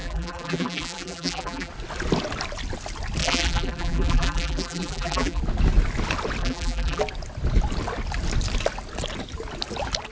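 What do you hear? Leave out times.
Water splashing and sloshing around an inflatable boat under way, irregular and full of small slaps, with a low rumble.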